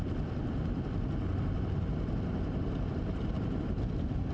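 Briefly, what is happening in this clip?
Car driving on a snow-covered road, heard from inside the cabin as a steady low rumble of engine and tyres.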